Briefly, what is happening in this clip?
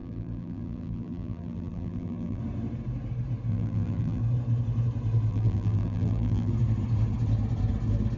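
Car engines revving in short rising and falling bursts.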